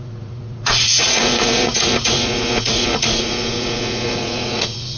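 TIG welding arc struck about a second in: a crackling buzz with several sharp pops for about four seconds, then cut off. The arc is welding a nut onto a broken exhaust stud in an aluminum cylinder head.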